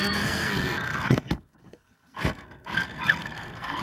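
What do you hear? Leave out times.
Electric motor and drivetrain of a Helion Animus 18SC RC short-course truck whining, the pitch rising and falling as it speeds up and slows, over the rumble of its tyres on pavement.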